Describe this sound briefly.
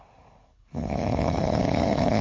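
Ginger cat snoring in deep sleep.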